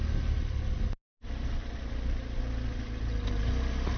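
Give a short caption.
BMW R1200 GS Adventure's boxer-twin engine running steadily at road speed.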